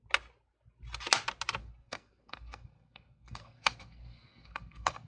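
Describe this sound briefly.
Metal prying tool working into the seam of an HP 17 laptop's plastic back cover, with irregular sharp clicks and snaps as the cover's plastic clips let go, some in quick clusters.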